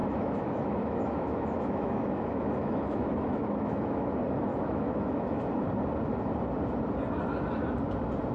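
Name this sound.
rumble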